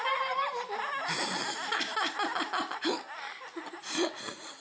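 A sung voice holds a last note that ends about a second in, followed by laughter in quick ha-ha bursts that taper off.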